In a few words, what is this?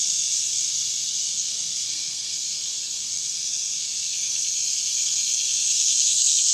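insects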